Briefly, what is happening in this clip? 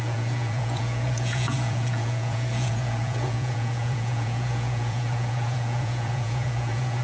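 Steady low hum of bench equipment.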